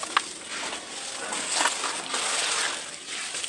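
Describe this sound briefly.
Damp red dirt being squeezed and crumbled by hand into a tub of wet mud, the clumps falling and breaking apart: a continuous crumbling noise full of small sharp clicks.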